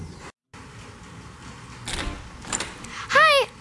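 A last knock on a plastic toy-house door right at the start, then the door being opened, with a swell of scraping noise and a low thud about two seconds in.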